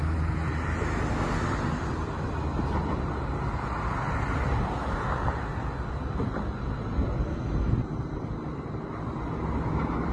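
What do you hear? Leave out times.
City street traffic: a steady low hum of engines and tyres.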